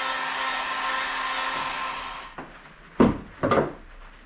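Handheld electric heat gun blowing steadily as it heats a dent in a car tailgate. It cuts off about two and a half seconds in, and two loud thumps about half a second apart follow.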